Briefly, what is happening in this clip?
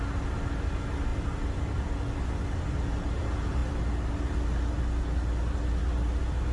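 A semi truck's diesel engine, a MaxxForce 13, and its tyres on the highway, heard from inside the cab while cruising: a steady deep drone with road noise.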